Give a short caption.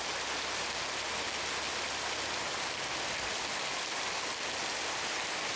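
Torrential rain pouring down and splashing on wet ground, with cars' tyres swishing through standing floodwater on the road.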